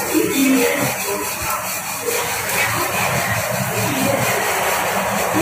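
Wooden rolling pin rolling out a flour-dusted, potato-stuffed paratha on a steel plate: a steady, soft rubbing.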